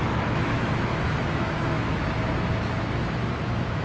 Ramat Gan, Israel - Main street 7pm
23 March, 19:00